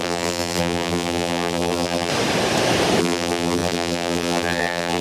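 Steady wash of sea surf on the shore, with a brief faint rustle under a second in.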